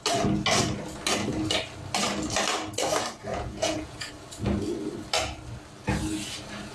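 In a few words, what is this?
wooden spoon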